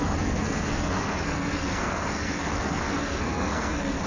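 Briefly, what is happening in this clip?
A train passing at speed.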